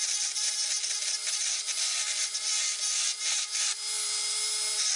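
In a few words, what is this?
rotary tool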